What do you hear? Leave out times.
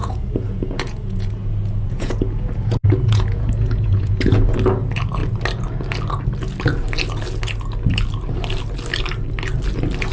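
Close-up chewing and biting of chicken curry and rice eaten by hand: wet mouth smacks and short clicks over a steady low hum.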